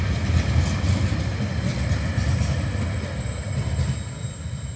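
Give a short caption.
Container flat wagons of a freight train rolling past, with a steady low rumble and clatter of wheels on rail.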